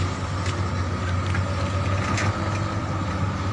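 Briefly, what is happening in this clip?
Light diesel dump truck, loaded with soil, driving over rough dirt with its engine running steadily.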